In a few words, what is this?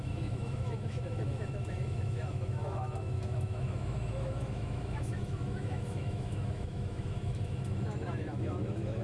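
bus engine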